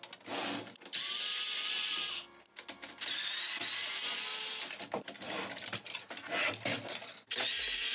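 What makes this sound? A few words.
electric screwdriver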